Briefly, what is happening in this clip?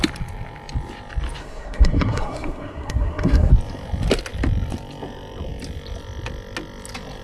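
Knocks and clatter of fishing gear being handled on a bass boat's deck.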